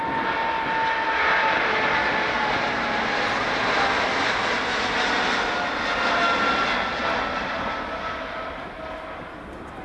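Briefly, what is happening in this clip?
Boeing 777 twin jet engines at takeoff thrust as the airliner rolls past down the runway and lifts off.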